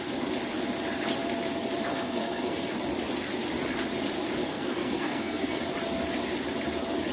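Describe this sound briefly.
Steady drone of an airliner cabin: engine and air-flow noise at an even level.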